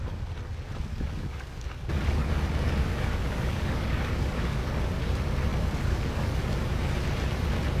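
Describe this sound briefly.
Low engine rumble and rushing noise of heavy vehicles ploughing through deep snow, breaking off abruptly at several cuts between clips.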